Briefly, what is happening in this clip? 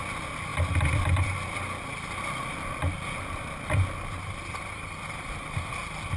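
Honda CRF dirt bike engine running steadily at moderate revs while riding over rock, with wind on the helmet-mounted microphone.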